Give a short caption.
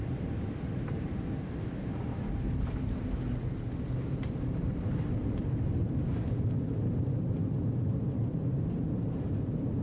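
Jet airliner cabin noise on a landing approach: a steady rumble of engines and airflow with a few light clicks.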